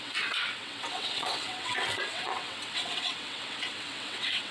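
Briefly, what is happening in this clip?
Semolina halua cooking in an aluminium kadai on a gas stove, a steady low sizzle.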